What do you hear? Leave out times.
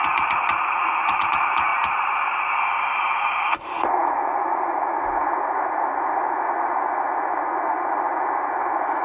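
Marko CB-747 CB radio's speaker giving out narrow-band static hiss with faint, garbled distant speech as the set is stepped across channels.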